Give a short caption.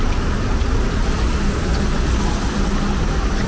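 Steady city street noise: a constant low rumble of road traffic.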